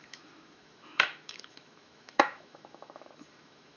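Two sharp clicks about a second apart, the second followed by a short run of faint quick ticks: small handling noises of makeup items being worked with.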